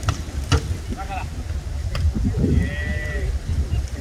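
Wind rumbling on the microphone, with a few sharp smacks of hands hitting a beach volleyball and distant voices calling out.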